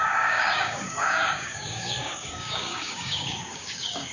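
A rooster crowing in the first second and a half, over a bird's repeated short falling chirps, about two a second.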